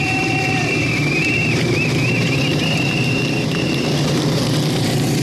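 Pacer motorcycle engines running steadily in a motor-paced cycling race, a continuous engine drone with a thin wavering whine over it.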